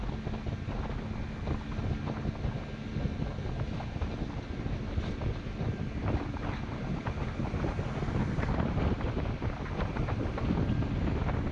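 Wind buffeting the microphone aboard a metal motorboat under way, over the steady drone of its motor and water knocking against the hull.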